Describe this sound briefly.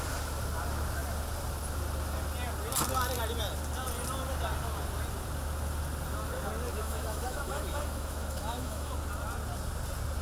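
A car engine running with a steady low hum, beneath a crowd's indistinct chatter.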